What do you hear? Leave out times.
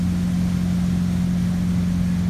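Motorboat engine running steadily at one constant pitch while towing a water skier, with the hiss of the churning wake beneath it.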